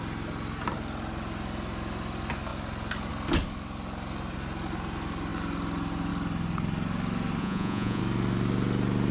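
Small portable inverter generator engines running steadily. There is a single sharp knock about three and a half seconds in. In the last few seconds the engine pitch rises and the sound grows louder.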